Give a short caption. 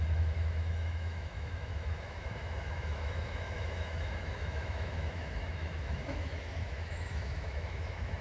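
Long container freight train passing close by.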